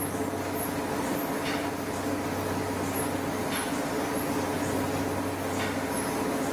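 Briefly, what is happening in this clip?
Belt-driven rice mill machinery running.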